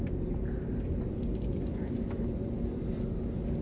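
Airliner cabin noise on the ground before take-off: the jet engines at low power give a steady low rumble with a constant hum, and a few light clicks and rattles come through the cabin.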